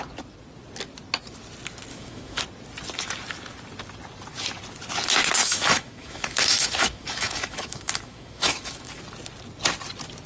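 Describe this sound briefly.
Clay slime (a white slime topped with cookie-dough-textured clay) being poked, torn apart and stretched by hand, giving scattered soft crackles and pops.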